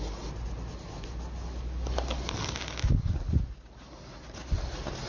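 Steel lock pick rubbed back and forth against 2000-grit sandpaper, a dry scraping that grows louder as the pick's edges get their final polish. Two low thumps come a little past halfway, followed by softer paper rustling.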